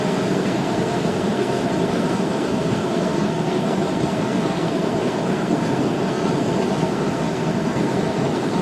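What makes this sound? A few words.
road train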